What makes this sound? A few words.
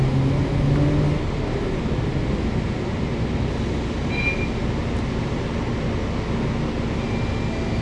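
bus engine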